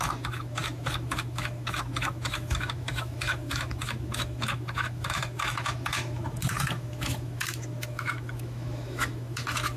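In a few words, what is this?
quadcopter handling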